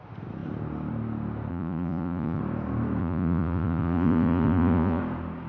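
A motor vehicle's engine running with a steady low hum that grows louder, then stops abruptly at the end.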